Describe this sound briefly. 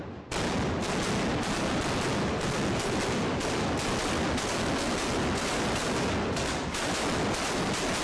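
Rolling broadside from HMS Victory's gun ports.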